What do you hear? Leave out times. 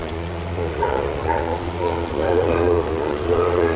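Dog barking and whining in irregular short calls.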